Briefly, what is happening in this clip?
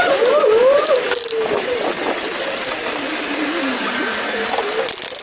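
Three short bursts of scraping and rattling from hand work on a brick-paver path.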